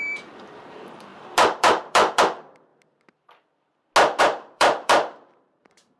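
A shot-timer start beep, then eight handgun shots in two strings of four, about a third of a second apart. A pause of about a second and a half separates the two strings.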